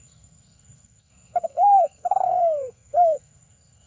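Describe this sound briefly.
Spotted dove cooing.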